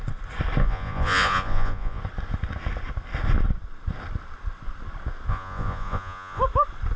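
Mountain bike ridden along a rough forest trail: frequent knocks and rattles from the bike over bumps, with loud swishes of wind and brush against the camera mic. Two short rising squeaks come near the end.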